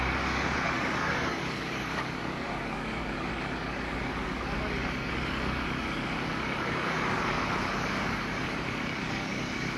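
A motor vehicle engine running steadily, with a constant wash of road and traffic noise.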